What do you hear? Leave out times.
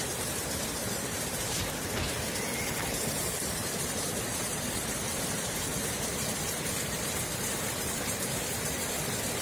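Steady hiss of rain together with the rush of a muddy flash-flood torrent.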